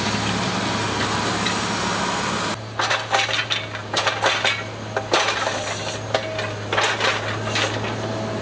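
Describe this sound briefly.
Volvo L70F wheel loader's diesel engine running under load, its pitch rising and falling as it works.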